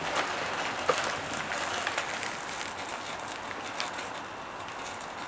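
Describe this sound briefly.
Small kindling fires of birch bark and stearin-soaked egg carton under split logs, burning with sparse, faint crackles and pops over a quiet background hiss.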